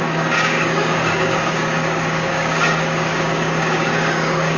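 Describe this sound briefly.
Industrial robot arm loading a CNC lathe: faint servo whines rising and falling as the arm moves, over a steady machine hum.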